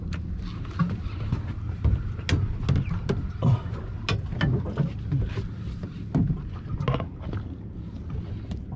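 Fishing reel being cranked on a hooked fish: irregular mechanical clicks and knocks over a steady low rumble.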